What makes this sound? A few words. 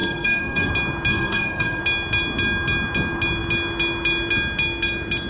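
crossing bell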